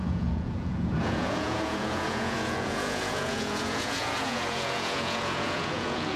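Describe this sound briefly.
Two Mopar drag cars rumbling at the starting line.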